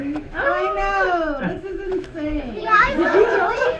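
Indistinct talking from several people, with a long high-pitched vocal exclamation about a second in.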